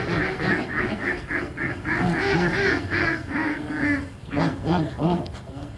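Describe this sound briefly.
Domestic waterfowl calling.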